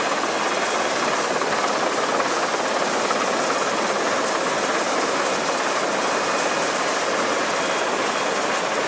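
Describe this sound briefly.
Coast guard search-and-rescue helicopter hovering close overhead: steady, loud rotor and turbine noise.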